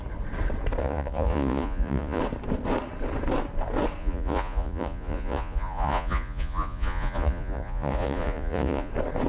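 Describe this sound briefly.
Shaved ice being bitten and chewed close to the microphone: a rapid, irregular run of loud crunches with short squeaky notes as the packed ice gives way.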